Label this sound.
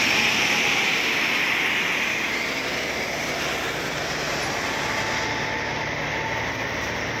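diesel engine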